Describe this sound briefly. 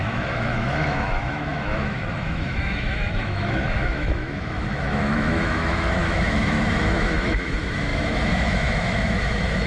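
Motocross bike engine heard from the rider's onboard camera, its revs rising and falling as it is ridden hard along the track, with wind noise on the microphone.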